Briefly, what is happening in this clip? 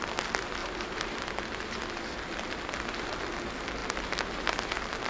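Steady rain, with many small sharp drop ticks scattered through it.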